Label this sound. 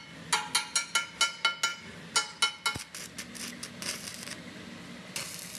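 hammer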